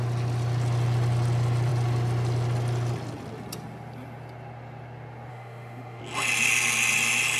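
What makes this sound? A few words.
lathe motor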